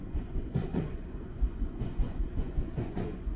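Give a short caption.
Electric train of the Hakone Tozan Railway running on the line, heard from the front cab: a continuous low rumble with a steady hum and wheels clicking over rail joints.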